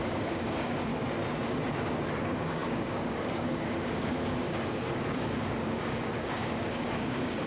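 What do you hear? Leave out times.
Empty intermodal freight cars (trailer flatcars and articulated spine cars) rolling steadily past close by: a continuous loud rumble of steel wheels on rail with a rhythmic clickety-clack as the trucks cross rail joints.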